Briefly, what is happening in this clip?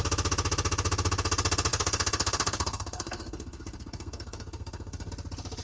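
Bosch Tassimo pod coffee machine.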